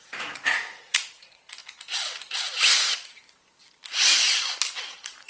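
Cordless drill-driver with a Torx bit driving screws into a dishwasher door cover: several short runs of the motor, then a brief, louder steady whine near the end.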